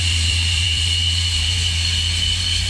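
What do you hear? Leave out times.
SEPECAT Jaguar's Adour turbofan engine being started on the ground.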